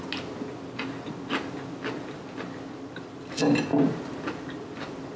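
Crisp chewing of romaine lettuce, a short crunch about every half second, then two clinks of a metal fork against the salad plate about two thirds of the way in.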